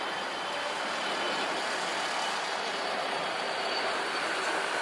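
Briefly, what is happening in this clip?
Jet engines of a landing Boeing 767-200 airliner.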